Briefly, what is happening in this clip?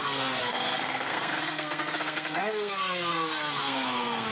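Drag-bike Kawasaki Ninja 150 two-stroke single-cylinder engine being revved with three quick throttle blips, the revs sinking slowly back down after each.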